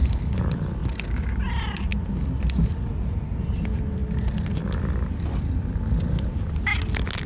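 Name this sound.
cat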